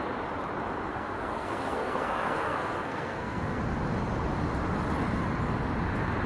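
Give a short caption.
Steady city street traffic noise from cars passing on a wide road.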